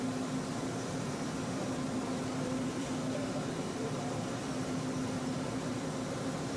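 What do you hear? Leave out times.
CNC milling machine cutting a metal mold cavity with a small end mill.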